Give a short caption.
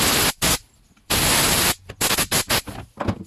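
A metal hand tool scraping and rubbing caked dirt off the side cover of a Stihl MS 231 C chainsaw.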